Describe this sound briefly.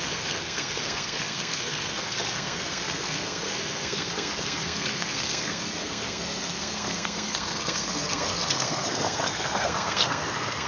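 Water running steadily through a narrow concrete-walled channel that feeds the fish ponds, a continuous trickling rush.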